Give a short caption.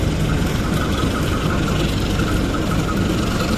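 Freight train rolling slowly along a station track.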